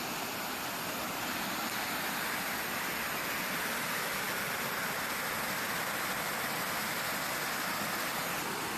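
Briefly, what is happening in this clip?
Lower tier of the Tahkadon mountain waterfall: a steady roar of water pouring over rocks.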